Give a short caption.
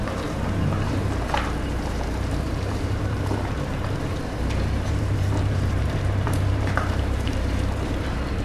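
Tomato gravy with makhana in it simmering in a kadhai: a steady bubbling, crackling hiss with a low steady hum beneath. A few soft clicks come from a wooden spatula stirring.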